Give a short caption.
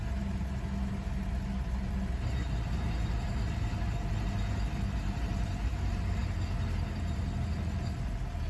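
1948 Willys truck's engine running steadily at low speed as the truck drives along, heard from inside the cab as a low, even hum.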